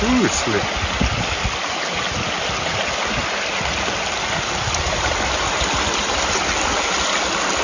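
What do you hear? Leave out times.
A rocky mountain creek rushing, getting steadily louder, with low thuds through the later part.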